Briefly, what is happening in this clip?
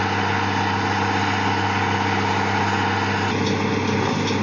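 IHC 1246 tractor's six-cylinder diesel engine working under load with a Claas Rollant 46 round baler in tow.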